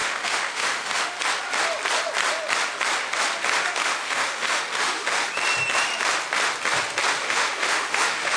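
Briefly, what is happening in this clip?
A large crowd applauding.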